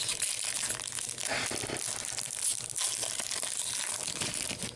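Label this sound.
foil wrapper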